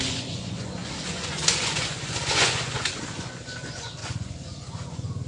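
Leaves and twigs rustling in a few loud bursts as a long bamboo harvesting pole is pushed and jerked through a mango tree's foliage. It quiets down after about three seconds.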